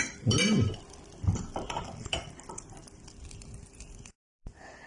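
Light clinks of metal utensils against plates and dishes at a dinner table, a few scattered taps about every half second.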